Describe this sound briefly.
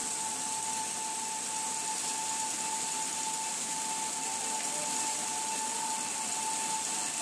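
Kraft paper slitter rewinder running steadily at speed, a loud continuous machine noise with a constant high whine and a hiss, as the paper web winds onto a roll.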